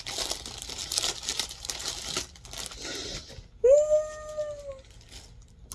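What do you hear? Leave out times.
Packaging crinkling and rustling as a clothing parcel is unwrapped.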